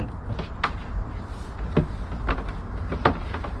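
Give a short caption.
Scattered clicks and knocks of a plastic gas can and fuel hose being handled and connected.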